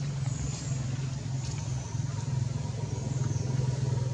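An engine running steadily: a low drone with a fast, even pulse that holds without change.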